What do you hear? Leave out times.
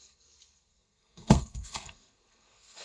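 Handling noises from a folding knife and a tool being moved around on a table.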